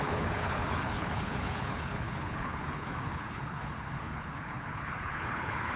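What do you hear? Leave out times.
Kuwait Airways Boeing 777-300ER's twin GE90 jet engines on final approach, passing low overhead.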